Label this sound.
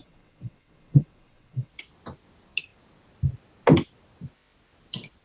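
clicks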